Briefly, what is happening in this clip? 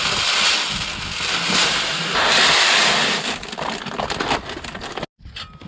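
Treated seed corn pouring from a paper bag into a planter's plastic seed box.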